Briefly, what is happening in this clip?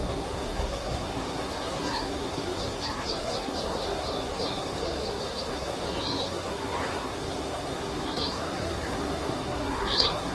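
Small songbirds calling in short high chirps, with two quick trilled songs of rapidly repeated notes, over a steady hiss.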